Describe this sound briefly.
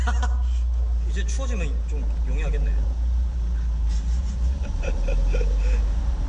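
Steady low rumble of a car's engine and road noise heard from inside the cabin while driving, with men talking over it.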